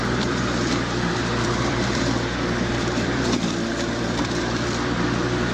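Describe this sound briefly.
Battery-powered cordless lawn mower running steadily, its electric motor humming and its blade cutting dry grass and weeds, with scattered ticks from debris.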